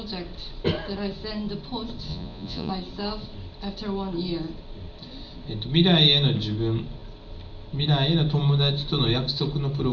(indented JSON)
{
  "title": "Organization of Gimhae Arts and Sports Center, Korea - Speech",
  "date": "2014-12-17 14:22:00",
  "description": "Speech, Artists Forum",
  "latitude": "35.24",
  "longitude": "128.87",
  "altitude": "13",
  "timezone": "Asia/Seoul"
}